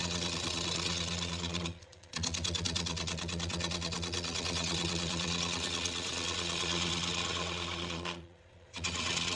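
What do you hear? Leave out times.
Wood lathe spinning a birch workpiece while a turning tool cuts into it: a steady, loud shearing hiss over the motor's hum, broken by brief gaps when the tool lifts off.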